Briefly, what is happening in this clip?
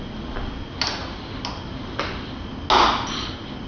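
Light metallic clicks and clinks of hand tools: a folding Torx key set being handled and a key worked at the motorcycle's handlebar end.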